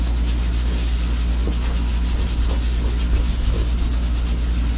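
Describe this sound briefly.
A steady low hum with an even hiss over it, unchanging throughout, with a few faint light knocks here and there.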